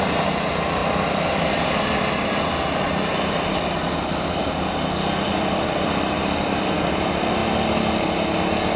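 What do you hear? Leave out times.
Small gasoline go-kart engines running steadily as the karts lap the track, a continuous engine buzz.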